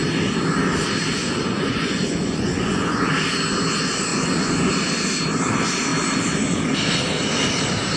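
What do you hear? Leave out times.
Helicopter engine and rotor running steadily.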